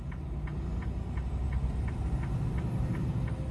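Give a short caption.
A vehicle's engine running with a steady low rumble, with a fast, even ticking over it.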